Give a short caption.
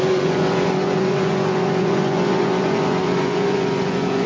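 NASCAR stock car's V8 engine running hard at high, steady revs, heard loud from inside the car.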